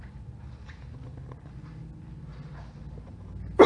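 Low steady room hum with a few faint ticks, then a man clears his throat sharply near the end.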